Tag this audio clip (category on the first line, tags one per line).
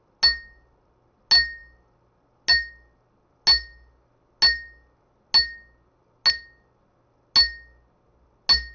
Sound effects > Objects / House appliances
foley
glass
single